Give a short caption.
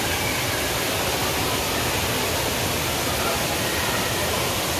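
Steady rush of moving water at an indoor water park's lazy river, with faint voices of swimmers mixed in.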